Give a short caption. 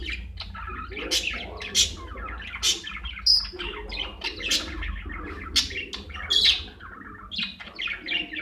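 Budgerigars chirping and chattering: a continuous run of short, sharp chirps in quick succession, with warbling chatter between them.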